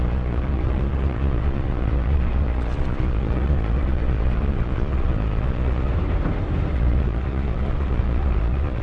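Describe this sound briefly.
Engine of an outrigger fishing boat running steadily while the boat is underway, a constant low drone with a few faint clicks.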